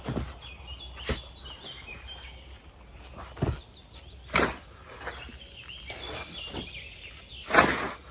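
Shovel scraping into and tossing sand or soil, a few scattered strokes with the loudest near the end. Birds chirp faintly in the background.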